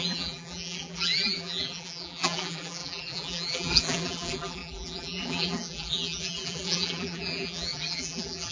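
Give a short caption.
Caged canaries fluttering and hopping between perches.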